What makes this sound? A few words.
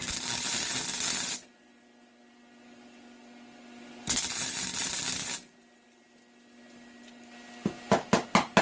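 welder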